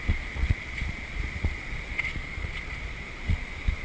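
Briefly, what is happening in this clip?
Muffled, irregular bumps and knocks of an action camera in its waterproof housing as the wearer walks, over a steady faint high hum.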